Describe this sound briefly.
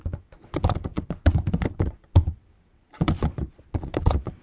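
Typing on a computer keyboard.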